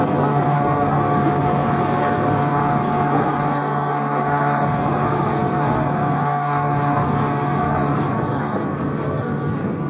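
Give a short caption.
Motorboat engine running at a steady pitch, a low hum.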